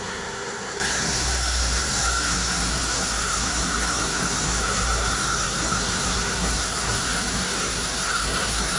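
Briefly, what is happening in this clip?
South Western Railway Class 159 diesel multiple unit running through the platform. There is a heavy engine rumble, and a steady whine that slowly falls in pitch.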